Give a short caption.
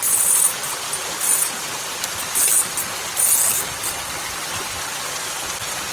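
Water of a small ditch stream flowing steadily, an even rushing of current over its rocky edge.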